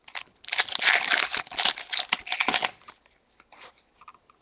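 A Pokémon booster pack's foil wrapper being torn open and crinkled: a loud crackling rustle lasting about two seconds.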